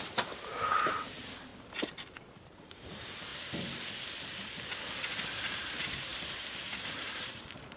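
Hot steel horseshoe pressed against a horse's hoof during hot-fitting: the hoof horn burns with a steady hiss and sizzle. The sizzle builds about three seconds in and stops sharply about seven and a half seconds in, after a few light clicks and knocks.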